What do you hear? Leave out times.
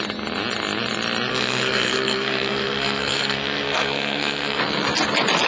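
Electric motor and propeller of a radio-controlled Fokker D.VIII model biplane humming as it comes in low.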